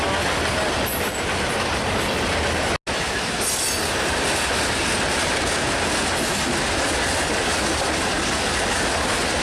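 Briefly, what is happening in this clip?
Freight train coal cars rolling past at speed: a steady, loud rumble and rattle of steel wheels on rail.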